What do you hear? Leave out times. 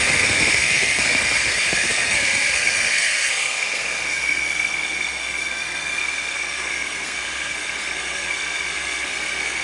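Cummins ISX15 15-litre diesel engine running steadily.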